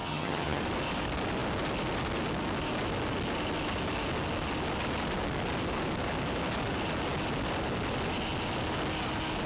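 Mariner outboard motor running steadily at speed as the boat planes, with rushing water and wind noise on the microphone mixed in.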